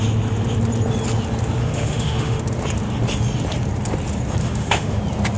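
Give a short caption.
A Blue Bay Shepherd on a leash whimpering faintly, eager to get over to another dog.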